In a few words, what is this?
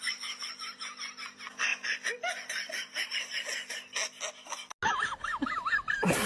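laughter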